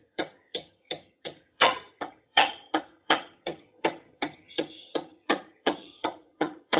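Wooden pestle pounding whole green Indian olives (jolpai) in a wooden mortar: a steady rhythm of knocks, about three a second.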